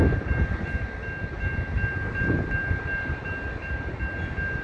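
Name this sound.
crossing bell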